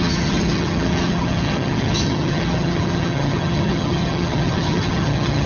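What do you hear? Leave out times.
Loaded freight train of aggregate-rock hopper cars rolling past with a steady low rumble.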